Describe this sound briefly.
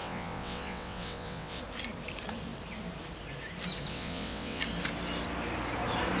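Outdoor ambience of birds chirping and insects calling.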